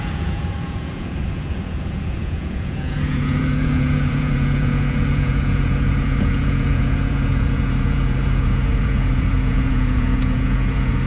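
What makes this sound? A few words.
machine hum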